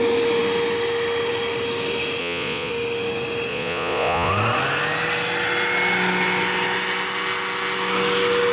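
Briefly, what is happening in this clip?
Two vacuum cleaner motors. One runs steadily with a high whine.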